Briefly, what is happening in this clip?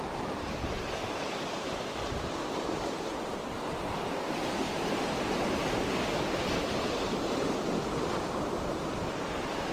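Sea surf washing and breaking over rocks, a steady rushing with wind buffeting the microphone.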